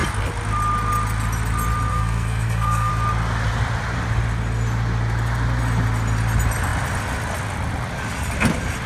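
Compact track loader's diesel engine running steadily while it backs up. Its reverse alarm beeps about once a second, stopping about three seconds in.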